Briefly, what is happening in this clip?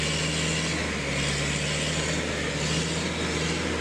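Jeep-style 4x4 engine running hard at steady high revs as the vehicle churns through deep mud, its rear wheels spinning and flinging mud.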